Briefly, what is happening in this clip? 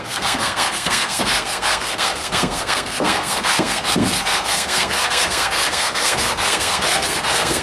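Sandpaper on a hand sanding block rubbed back and forth across the painted door panel of a 1994 Ford Mustang GT: block sanding the bodywork, a steady run of quick, rhythmic scraping strokes.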